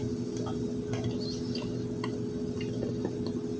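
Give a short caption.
Metal spoon digging and scraping in a plastic tub of cornstarch: scattered small clicks and taps.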